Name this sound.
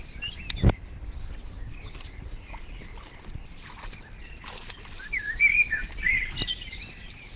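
birds, water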